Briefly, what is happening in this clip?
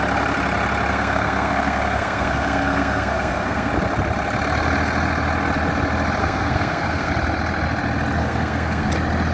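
A farm tractor's diesel engine runs steadily at working revs while the tractor is stuck in deep paddy mud hitched to a leveller.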